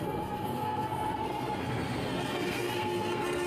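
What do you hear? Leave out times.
Passenger train running with a steady rumble and a thin steady whine.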